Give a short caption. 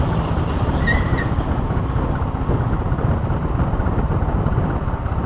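Steady rushing wind noise on the microphone mixed with a scooter engine running at road speed.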